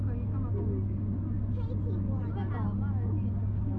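People talking over the steady low hum of a moving electric train, heard inside the driver's cab.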